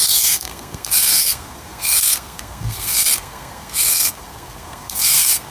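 Aerosol spray-paint can hissing in about six short bursts, roughly one a second, as paint is sprayed onto paper.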